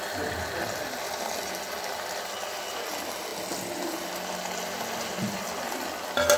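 A steady rushing noise, then a quick cluster of metallic clanks near the end as a steel plate is handled against the aluminium cooking pot.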